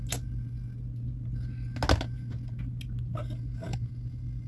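Metal kitchen tongs clicking a few times over a steady low hum, the loudest click about two seconds in.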